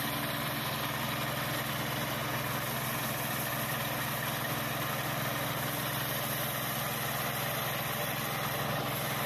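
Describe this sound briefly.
Kirloskar combine harvester running steadily with a constant engine drone and machinery hum.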